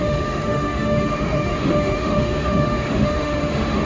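Electric monorail train running: a steady rumble with a steady whine over it.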